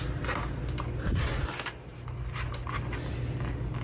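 Pages of a hardcover picture book being turned by hand: soft paper rustles and light taps, with one dull thump just over a second in.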